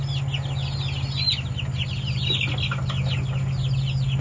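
A flock of young chickens peeping: many short, high chirps that fall in pitch, several a second, over a steady low hum.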